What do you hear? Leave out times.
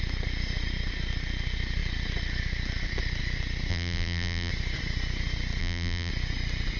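Blade mCX Tandem Rescue micro RC helicopter's electric motors and twin rotors whining steadily in flight.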